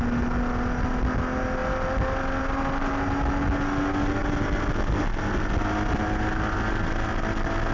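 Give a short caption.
Race car engine under hard acceleration, its pitch climbing in long pulls and dropping back at each gear change.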